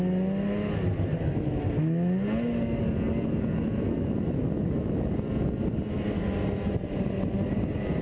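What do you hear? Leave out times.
Snowmobile engine running steadily under way, with the hiss of wind and track.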